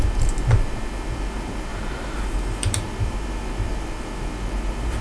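A few isolated clicks of computer keyboard keys, with a quick pair of clicks near the end.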